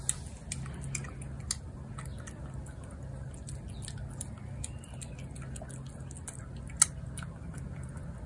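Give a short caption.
A cat chewing shredded wet meat from a plate.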